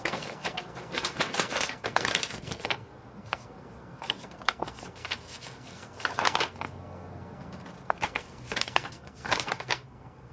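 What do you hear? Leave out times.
Sheet of printer paper rustling as it is handled and sliced with a Lansky folding knife, in repeated short strokes with a few longer cuts. The blade snags and tears the paper more than it cuts, the sign of a factory edge that is not very sharp.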